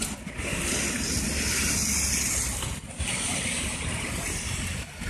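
Wind blowing in a snowstorm, buffeting the microphone: a steady rushing hiss over a low rumble, easing off near the end.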